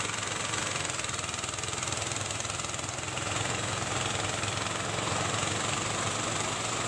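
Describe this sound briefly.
Engine-driven rice thresher (bolhot) running steadily as bundles of harvested rice stalks are fed into it.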